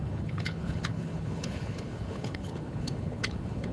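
A few scattered light clicks and taps of a plastic wiring-harness connector and hoses being handled in a tractor engine bay, over a faint low hum.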